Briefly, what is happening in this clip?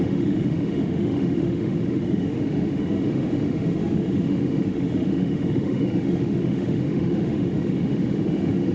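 Steady drone of an Embraer 195 airliner's turbofan engines and airflow, heard inside the passenger cabin. It is an even, low-pitched noise at an unchanging level.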